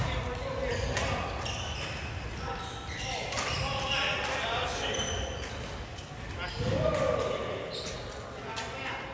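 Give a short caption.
Badminton rally: repeated sharp smacks of rackets hitting the shuttlecock and footsteps on the wooden court, echoing in a large hall, with voices chattering in the background.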